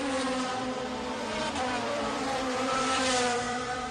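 Touring race car engines running at high revs on track, a steady engine note that fades a little near the end.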